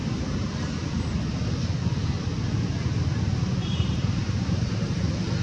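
Steady rumble of a motor vehicle engine running nearby, with a short high-pitched chirp about four seconds in.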